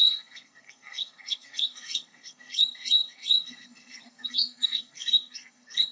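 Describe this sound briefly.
Guinea pig squeaking.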